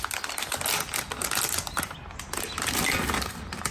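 Plastic pouch crinkling and crackling as it is pulled open and handled, with dried fish shifting inside; many small crackles close together.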